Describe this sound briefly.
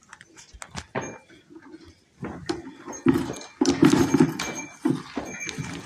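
Goat doe and her nursing kid.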